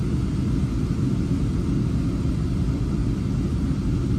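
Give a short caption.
Steady low rumble of cabin noise inside a Boeing 737-800 airliner on its approach to landing, from its CFM56-7B engines and the air rushing past the fuselage, heard from a window seat over the wing.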